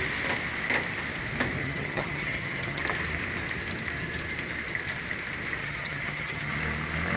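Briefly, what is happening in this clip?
Steady rain falling and pattering on surfaces, with a few sharp drip ticks. Low rumbles swell and fade several times.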